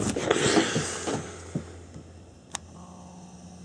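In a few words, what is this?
handling noise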